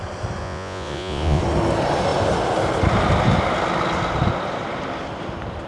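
Embraer 195-E2 airliner's geared turbofan jet engines running on the runway. The noise swells about one and a half seconds in, holds loudest through the middle, and eases off over the last couple of seconds.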